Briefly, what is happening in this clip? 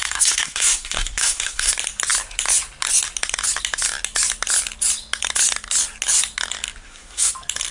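Aerosol can of flat maroon spray paint being sprayed in short hissing bursts, with the mixing ball rattling, dusting a light guide coat over body filler ahead of block sanding.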